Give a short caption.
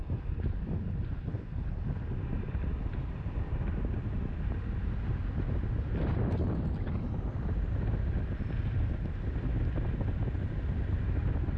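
Steady wind rush buffeting the microphone of a road bike descending at speed.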